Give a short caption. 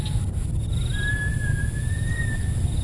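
Insects chirping in short repeated pulses over a steady high hiss.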